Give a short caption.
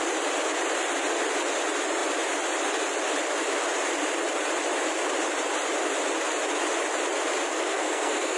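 River water rushing over rocks in rapids: a steady, unbroken rush of churning white water.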